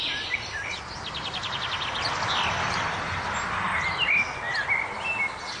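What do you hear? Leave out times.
Small birds chirping and trilling over a steady hiss of outdoor background noise, the chirps coming in clusters throughout.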